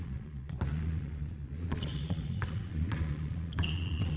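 Basketball dribbled on a hardwood gym floor: repeated sharp bounces, about two a second. A few brief high squeaks come from the Nike Zoom Freak 3 shoes' rubber soles as the player cuts, around two seconds in and again near the end.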